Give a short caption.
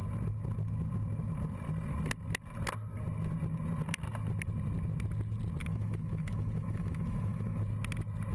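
Steady, loud low rumble of wind and road noise on a bicycle-mounted camera while riding in a race pack, with a few brief knocks where the sound dips for a moment.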